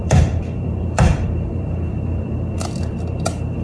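An egg knocked twice against the rim of a plastic mixing bowl to crack it, two sharp knocks about a second apart, followed a couple of seconds later by faint clicks of the shell being pulled open.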